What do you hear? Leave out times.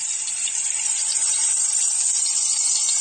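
Turmeric-coated fish pieces frying in hot oil in an iron wok, with a steady sizzle.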